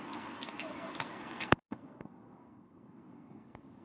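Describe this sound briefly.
Scattered sharp thuds of a football being kicked and striking the ground on an outdoor tarmac court, with running footsteps.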